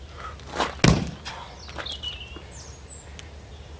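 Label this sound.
maul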